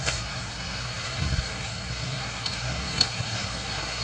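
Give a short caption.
Lorry's diesel engine running as the truck drives slowly over a dirt track, a steady low rumble.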